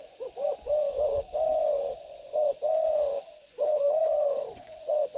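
Caged spotted doves of a deep-voiced (âm) line cooing. They give about four phrases, each a couple of short notes followed by a longer held coo. A faint steady high-pitched tone runs underneath.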